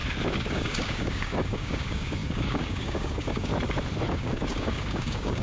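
Wind rushing over an action camera's microphone on a mountain bike descending a dirt singletrack, with tyre noise on dirt and frequent short rattles and clicks from the bike over bumps in the trail.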